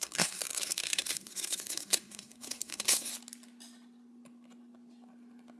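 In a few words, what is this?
plastic wrapper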